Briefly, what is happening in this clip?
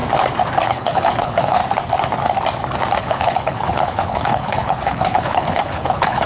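Hooves of several carriage horses clip-clopping on an asphalt road as a line of horse-drawn carriages passes, the hoofbeats of different horses overlapping in a dense, continuous patter.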